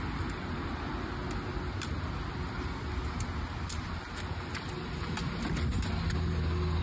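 Aluminium crutches tapping on parking-lot pavement over a steady low vehicle rumble. Near the end a car door latch clunks sharply as the door is pulled open, and a steady low hum is louder after it.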